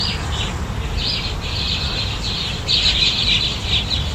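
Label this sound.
bird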